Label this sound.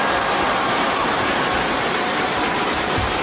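crowd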